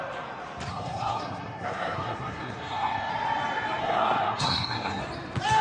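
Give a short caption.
Indoor volleyball game in an echoing gym: players' indistinct voices and calls, with the ball bouncing and being struck now and then.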